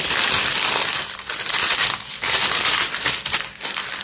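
Clear plastic packaging crinkling and rustling as it is handled, in uneven crackles with brief lulls.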